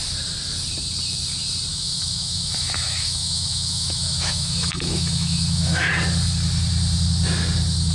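A steady high insect chorus over a low steady rumble, with a few light crunches of footsteps on dry leaf litter and a brief rustle a little past the middle.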